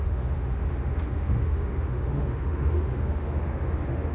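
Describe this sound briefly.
Steady low rumble of background noise.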